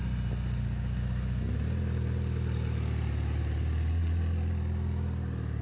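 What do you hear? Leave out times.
Ferrari F8 Tributo's twin-turbo 3.9-litre V8 idling.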